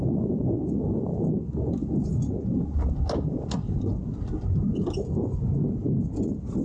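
Wind rumbling on the microphone of a boat underway, over the running of its twin Suzuki outboard motors, with a couple of sharp clicks about three seconds in.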